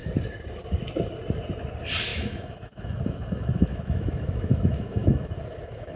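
Steady low rumble of a fire engine running at a fire scene, with irregular crackle over it and a short burst of hissing about two seconds in.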